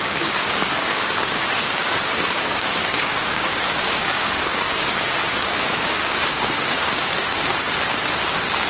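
Steady rain: an even hiss of falling rain with scattered single drop ticks, unchanging throughout.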